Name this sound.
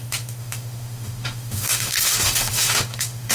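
trading card pack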